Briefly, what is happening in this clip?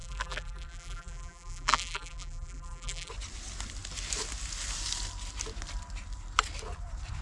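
Hand-work on a chainsaw with its engine off: scattered clicks and knocks of a T-wrench on the bar nuts and of the chain against the bar while the chain is refitted, with rustling in dry pine needles.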